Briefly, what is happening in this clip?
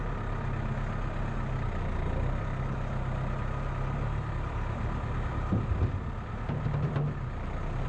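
Farm tractor's diesel engine running steadily, its low note swelling and easing as a Trima front loader digs into a manure pile and lifts the bucket.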